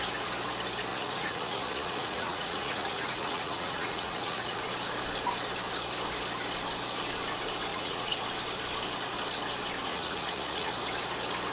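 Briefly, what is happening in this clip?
Steady trickling of circulating aquarium water over a low, steady hum.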